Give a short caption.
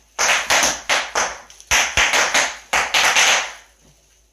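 Bubble wrap popping under the wheels of a knee scooter rolling across it: sharp pops, some single and some in quick runs, with short quiet gaps between.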